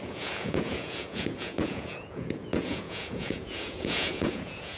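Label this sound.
firework cake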